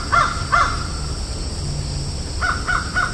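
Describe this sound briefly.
Rapid, harsh animal calls, each bout a quick run of rasping notes.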